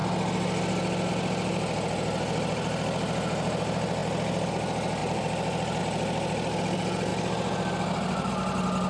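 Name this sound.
sawmill engine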